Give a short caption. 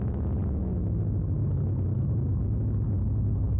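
Motorcycle engine running steadily while riding, a loud low drone.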